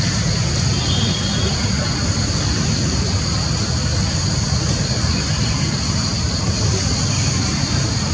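Steady, unbroken high-pitched insect chorus, cicadas or crickets, over a continuous low rumble.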